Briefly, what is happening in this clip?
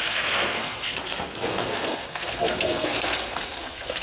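African elephants drinking and wading at a waterhole.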